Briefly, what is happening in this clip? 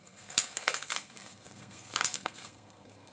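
Plastic bubble wrap crinkling in irregular bursts as it is pulled and cut off a bundle of metal socket wrenches.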